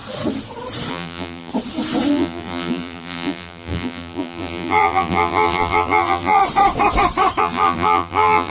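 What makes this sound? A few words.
chicken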